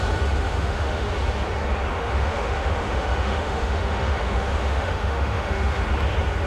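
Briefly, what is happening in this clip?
Claas Lexion 8700 combine harvester running steadily under load while cutting rice: a constant low rumble with a faint high whine above it.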